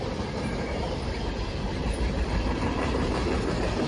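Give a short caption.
Freight cars of a manifest train rolling past, among them covered hoppers, a boxcar and tank cars: a steady rumble with wheels clacking over the rail joints, swelling in loudness a few times.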